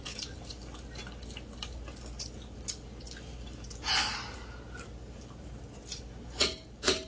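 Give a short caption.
Forks clinking and scraping on plates now and then during a meal.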